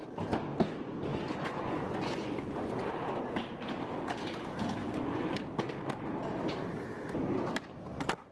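Skateboard wheels rolling on concrete with a steady hiss, broken by repeated sharp clacks of the board popping and landing during flip-trick attempts. The loudest pair of clacks comes near the end.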